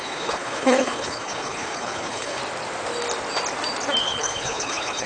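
Outdoor ambience in a rural yard: an insect, such as a fly or bee, buzzes briefly past the microphone about a second in. Short high bird chirps follow in the second half.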